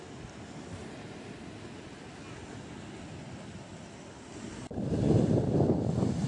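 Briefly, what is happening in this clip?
Surf washing over shoreline rocks, a steady rush of breaking waves.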